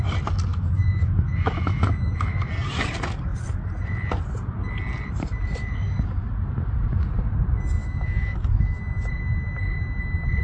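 Traxxas TRX-4M mini crawler's electric motor whining at one steady high pitch, cutting in and out as it is throttled in short bursts, with clicks and knocks of tires and chassis on rock, most of them about one and a half to two and a half seconds in.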